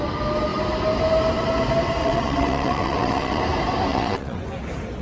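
Electric subway train's traction motors whining and rising steadily in pitch as the train accelerates out of the station, over the rumble of the cars. The sound cuts off suddenly near the end, leaving quieter outdoor ambience.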